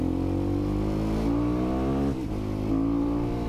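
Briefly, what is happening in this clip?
Yamaha WR155 supermoto's 155 cc single-cylinder four-stroke engine and exhaust pulling under acceleration.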